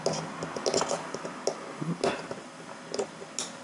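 Small, irregular clicks and taps of fingers working the plastic clips and circuit board on an N-gauge Fleischmann locomotive chassis. The sharpest click comes a little after two seconds in.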